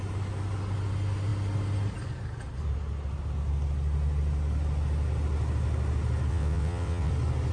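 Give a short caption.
Detroit diesel engine of an International truck running under way, heard from inside the cab: a steady low hum.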